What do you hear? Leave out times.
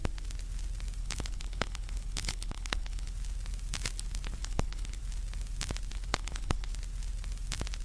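Steady crackling static over a low hum, with irregular sharp clicks and pops.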